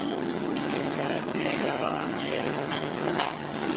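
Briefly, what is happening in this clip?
Belt-driven overhead line shafting and flat belts running, with a steady mechanical clatter.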